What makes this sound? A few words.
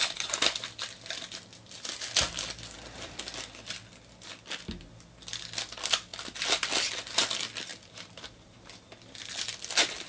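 card pack wrapper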